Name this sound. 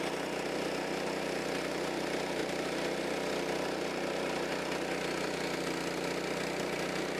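sawmill engine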